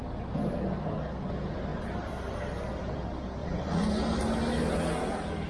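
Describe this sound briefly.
Street traffic: motor vehicles running.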